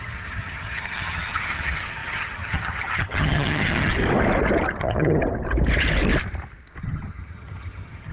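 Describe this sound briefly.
Whitewater rushing at a river weir, growing louder as the kayak nears the drop.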